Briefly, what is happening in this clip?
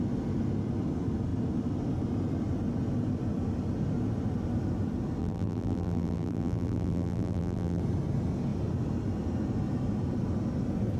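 Airbus A330-300 cabin noise in cruise flight: a steady low rush of airflow and Rolls-Royce Trent 772B engines.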